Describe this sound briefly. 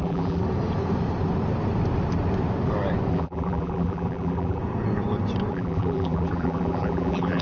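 Steady engine and tyre road noise of a car cruising along a highway, heard from inside the cabin.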